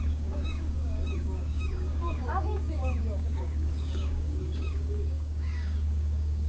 Kemsky District, Republic of Karelia, Russia - Inside and outside the abandoned wood church in Kem
Binaural recordings. I suggest to listen with headphones and to turn up the volume
There's an abandoned church in Kem, Russia, in front of the White Sea, where the movie Ostrov/Island was filmed.
Recordings made with a Tascam DR-05 / from Lorenzo Minneci